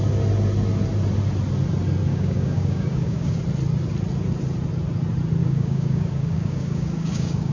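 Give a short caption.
A steady low engine hum, like a vehicle running nearby.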